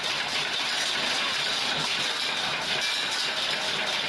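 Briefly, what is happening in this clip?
Fairbanks-Morse 15 HP stationary engine running steadily, a fast even mechanical clatter that keeps up without a break.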